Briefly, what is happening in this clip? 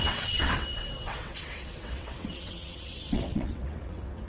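City bus's pneumatic doors hissing as they work.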